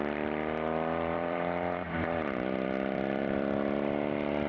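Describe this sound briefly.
Small rally cars, Fiat 126p among them, passing one after another on a stage, their engines revving hard and climbing in pitch through several gear changes.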